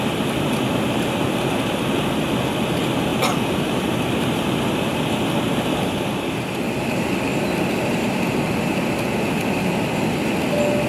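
Steady cabin noise inside an Airbus A380 taxiing: the engines at low taxi thrust blended with the cabin air-conditioning hiss. A single sharp click about three and a half seconds in.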